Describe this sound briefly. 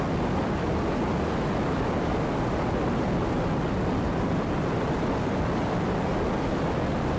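Heavy rain falling in wind: a steady, dense rush of downpour with a deep rumble underneath.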